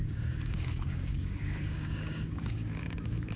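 Shimano SLX MGL baitcasting reel paying out line at the end of a cast, its spinning spool whirring and falling in pitch over the first half-second, over a steady low rumble.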